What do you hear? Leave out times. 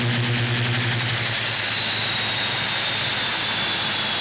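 F-18 Hornet's jet engine running at high power during a ground afterburner test: a loud, steady jet noise.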